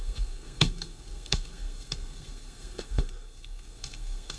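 Hex driver turning small screws into the two-speed servo mount on an RC crawler's plastic chassis: a scatter of small, irregular clicks and taps over a low steady hum.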